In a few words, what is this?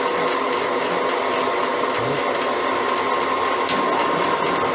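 milling machine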